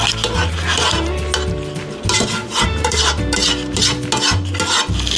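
A spatula scraping and knocking repeatedly against the inside of a cooking pot while thick, cheese-coated pasta is scooped out into a glass casserole dish.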